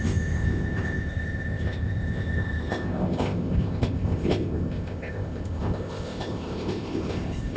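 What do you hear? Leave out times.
Freight cars of a manifest train rolling past: a steady rumble and clatter of steel wheels on rail.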